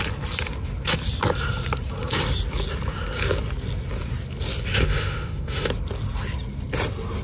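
Gloved hands scraping and digging through loose garden soil mixed with dry twigs and stems, making irregular scrapes, crackles and soft crunches. The sharpest crack comes about a second in.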